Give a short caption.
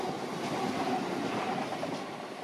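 Class 717 electric multiple unit running through the station past the platform.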